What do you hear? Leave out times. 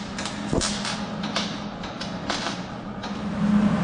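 MIG welder crackling in several short, irregular bursts as it welds a new steel rear quarter panel at the wheel opening, over a steady low hum.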